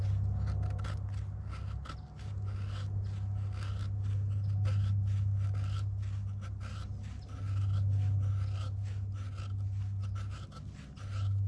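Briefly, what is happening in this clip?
Serrated edge of a Gerber LMF II knife scraping down a stick of fatwood to raise feather-stick curls, in quick strokes one after another. A steady low hum runs underneath and is louder than the strokes.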